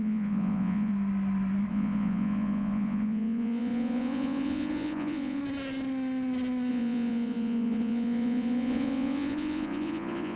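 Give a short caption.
Yamaha R1's inline-four engine at racing speed.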